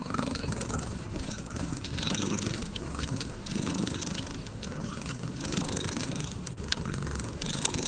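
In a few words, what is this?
cat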